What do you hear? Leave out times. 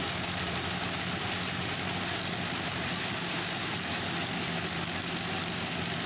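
1931 Gleaner combine running, its Ford Model A four-cylinder engine driving the threshing works and pickup header with a steady mechanical clatter.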